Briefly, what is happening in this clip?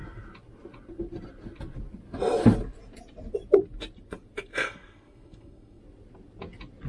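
Handling noise as a scoped bolt-action rifle is shifted and brought up to aim inside a small wooden hunting blind: scattered knocks and bumps of the rifle and gear, with clothing rustling.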